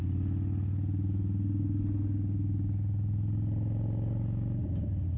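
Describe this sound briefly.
Motorcycle engine running steadily under way, with wind and road noise over it.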